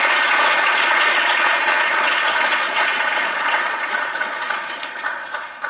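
Audience applauding, a dense patter of many hands clapping that holds steady and then fades away over the last few seconds.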